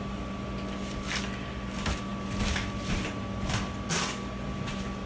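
A small tin can of tomato sauce being emptied over a stainless steel pot, with a few light clicks and knocks of the can being handled, the strongest a little over three and a half seconds in. A faint steady hum runs underneath.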